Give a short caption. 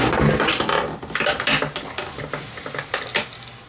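Hard plastic clicks and clatter of a Play-Doh Burger Builder extruder worked by hand: the press lever and sliding shape plate knock and click, with a plastic cutter tapping as the dough is trimmed.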